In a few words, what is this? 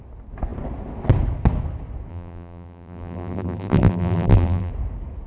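fireworks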